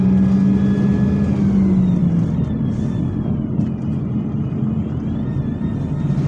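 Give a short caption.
Preserved bus's diesel engine pulling along at speed, heard from inside the bus.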